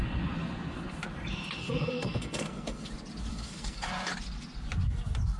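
Microfiber cloth pressed and rubbed over a screen protector on a car's touchscreen: faint rubbing with scattered light clicks and a brief high squeak about one and a half seconds in, over a low rumble.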